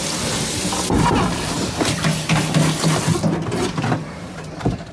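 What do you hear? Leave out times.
Tap water running into a stainless-steel sink.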